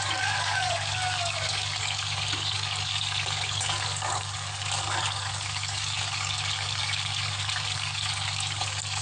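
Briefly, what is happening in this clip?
Green bell pepper pieces sizzling in hot oil in a pan, a steady dense crackle while the pieces are lifted out with a slotted steel spoon.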